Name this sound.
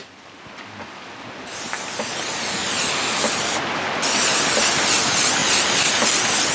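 aerosol spray can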